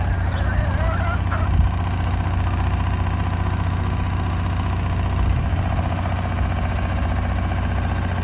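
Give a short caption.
Chickens in a yard.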